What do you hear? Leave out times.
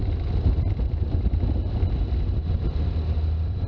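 Toyota HJ61 Land Cruiser's 12H-T turbo-diesel straight-six running steadily while driving, a deep continuous drone whose pitch shifts a little with the road. A faint thin high whine runs along with it.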